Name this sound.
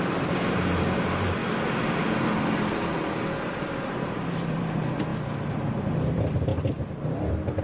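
car engine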